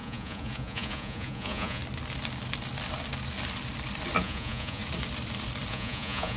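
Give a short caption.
Fried rice with bok choy sizzling steadily in a hot nonstick wok as it is stirred and tossed with a spatula.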